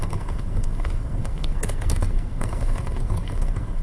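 Typing on a computer keyboard: quiet, irregular keystroke clicks, some in quick runs.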